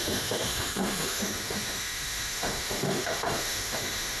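Miniature 5-inch-gauge steam locomotive hissing steam steadily, with a few light knocks about a second in and again near the end.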